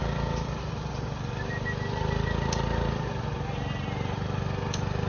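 Small motorbike engine ticking over low and steady at walking pace. Two sharp clicks sound, about two and a half and four and a half seconds in.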